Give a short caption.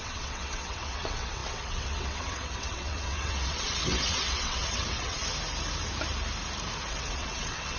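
Battered jackfruit pieces deep-frying in hot oil in an iron wok: a steady, rain-like sizzling crackle of bubbling oil.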